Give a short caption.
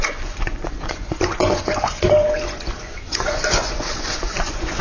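A wooden spoon stirring and knocking in a large glass bowl of milk tea with tapioca pearls.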